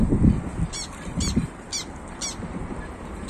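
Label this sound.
duck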